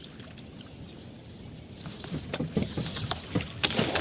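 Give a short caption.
A cast net thrown from a wooden canoe: a quiet stretch of gently moving water.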